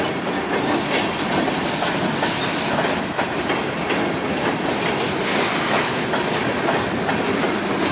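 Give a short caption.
Freight cars of a passing freight train rolling by at close range: a steady rumble of steel wheels on rail with a constant clickety-clack over the rail joints.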